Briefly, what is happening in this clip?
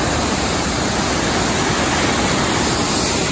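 Ocean surf breaking and washing in.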